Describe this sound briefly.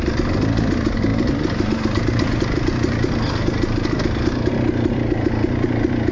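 Dirt bike engine running on a rough woods trail, its revs rising and falling as the throttle is worked.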